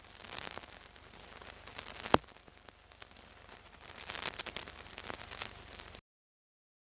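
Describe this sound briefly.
Crackle and hiss of old film soundtrack noise.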